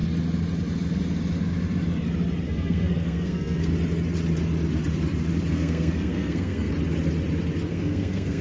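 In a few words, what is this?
combine harvester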